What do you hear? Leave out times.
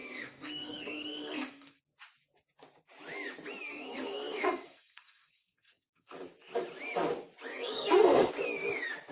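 Cordless drill driving screws into the wooden panels of a shipping crate.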